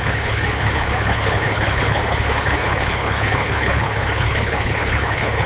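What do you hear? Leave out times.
Diesel engine of a Freightliner semi tractor idling steadily.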